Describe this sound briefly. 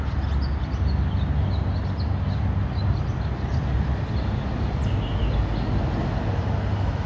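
Steady road traffic noise: a continuous low rumble with no break.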